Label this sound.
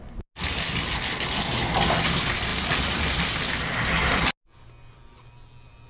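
bathtub faucet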